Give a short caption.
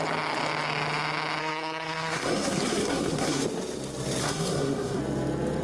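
Tracked skid steer's diesel engine running hard, driving a Brown Brontosaurus forestry mower head that shreds saw palmetto and brush.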